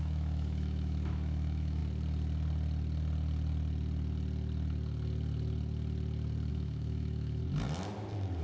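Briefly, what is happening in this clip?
Honda Stream RSZ engine running through a custom stainless steel downpipe and full stainless exhaust.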